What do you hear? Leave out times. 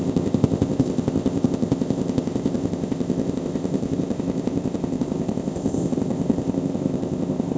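A small motorboat engine running with a fast, steady putter.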